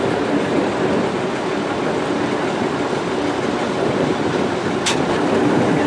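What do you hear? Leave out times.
Boat engine running steadily, heard on board.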